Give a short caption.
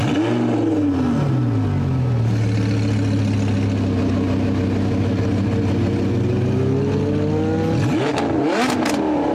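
Lamborghini Huracán LP610-4's V10 revved while parked, through an Fi valvetronic exhaust with catless downpipes.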